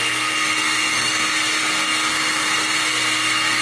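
Electric hand mixer running at a steady speed, its twin beaters whipping egg whites into meringue in a glass bowl, with an even motor hum and a steady high whine.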